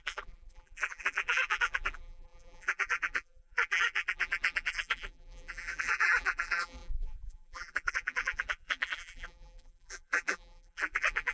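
Dolphin chatter: bursts of rapid clicks, each lasting about a second, coming one after another with short gaps between them.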